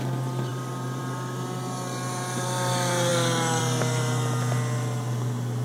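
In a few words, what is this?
model airplane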